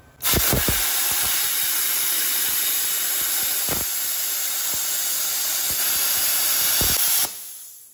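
Plasma cutter arc hissing as it cuts through a steel bar, set to 50 amps. It starts about half a second in with a few crackles, runs steadily for about seven seconds, dies away, then fires again briefly near the end.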